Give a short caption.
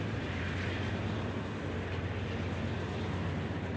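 Freight cars (tank cars and boxcars) rolling past: a loud, steady noise of steel wheels on rail, with wheels clicking over the rail joints.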